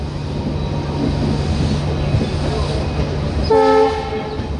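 Diesel-hauled passenger train, led by a WDP-4 locomotive, rolling slowly with a steady low rumble. About four seconds in comes one short horn blast lasting a little under a second.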